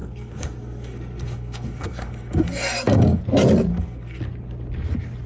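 A bar of pink Zote laundry soap being opened and handled: a short cluster of rustles and knocks about halfway through, over a steady low hum.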